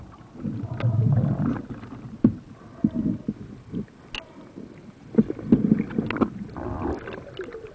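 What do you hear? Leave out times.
Underwater sound picked up by a spearfisher's camera.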